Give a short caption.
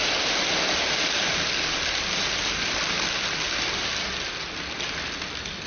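Crumpled plastic sheeting crinkling and rustling as a body moves in it, a dense crackle that swells and fades.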